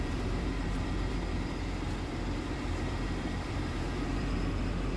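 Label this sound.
truck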